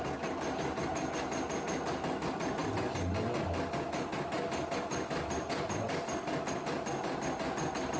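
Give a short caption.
CNY E960 computerised embroidery machine stitching a design, its needle striking in a fast, even rhythm.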